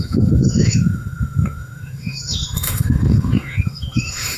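Small birds chirping, over low rustling and crackling in two stretches as the bottle-gourd vine is handled and the fruit cut free.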